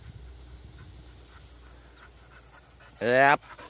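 A steady low rumble with faint rustling, then a man's short, loud shouted call about three seconds in, rising in pitch, of the kind a handler uses to call to a working bird dog.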